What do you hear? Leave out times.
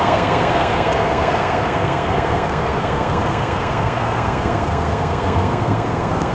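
Street traffic.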